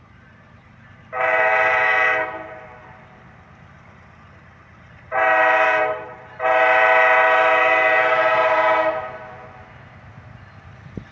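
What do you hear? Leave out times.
Freight locomotive horn sounding three blasts as the KCSM train approaches.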